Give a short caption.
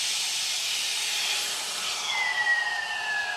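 Helium gas venting from a 1.5 T Siemens MRI magnet during a quench, as the liquid helium cryogen boils off.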